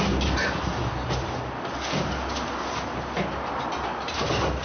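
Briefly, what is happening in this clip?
Thumps and scuffling of a man and large dogs grappling on a wooden deck.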